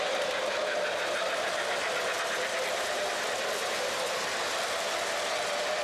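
O-gauge three-rail model trains running past, a steady mechanical rolling and rattling of metal wheels on the track.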